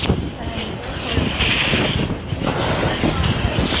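Axe body spray aerosol can hissing in short sprays, the strongest about one and a half seconds in.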